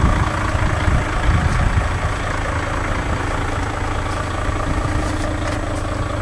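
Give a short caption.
A vehicle engine idling steadily.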